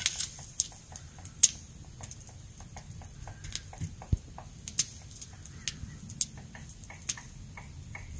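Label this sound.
tapping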